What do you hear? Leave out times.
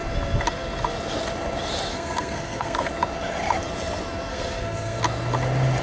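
Radio-controlled scale crawler trucks working over rough ground.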